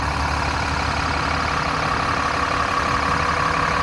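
A motor idling with a steady, unchanging hum.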